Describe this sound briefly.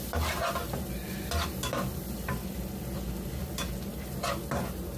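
Spice paste with lemongrass, lime leaves and galangal sizzling in hot oil, while a utensil stirs it, scraping and tapping against the pan at irregular moments over the steady sizzle.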